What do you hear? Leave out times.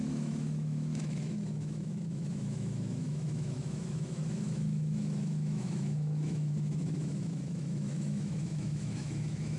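A motor vehicle's engine running steadily while under way, its drone rising and falling a little in pitch.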